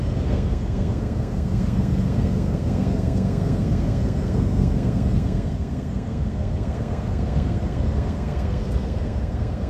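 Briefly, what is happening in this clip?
Lorry's diesel engine running steadily at motorway speed, heard inside the cab over tyre and road noise.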